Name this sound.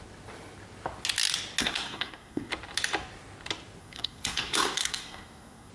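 ratchet wrench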